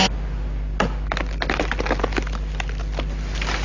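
Chainsaw cuts off just after the start; about a second later a sharp crack of wood, then a run of smaller cracks and snaps as the felled hardwood tree breaks at the hinge and goes over.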